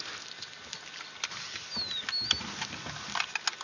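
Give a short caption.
Honey badger chewing and crunching on a snake, an irregular scatter of sharp clicks and crackles.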